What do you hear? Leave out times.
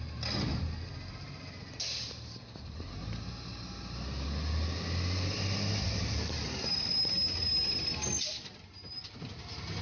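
Autocar ACX garbage truck with a McNeilus ZR automated side-loader body running on its natural-gas engine as it rolls up and stops, with air brakes hissing, a couple of short high brake squeals and a string of metallic clanks from the body.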